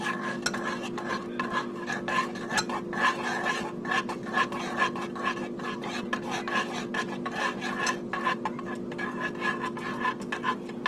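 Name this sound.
stirring utensil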